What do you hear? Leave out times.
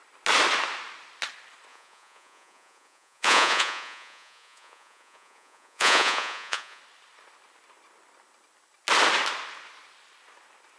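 Aerial firework shells bursting one after another.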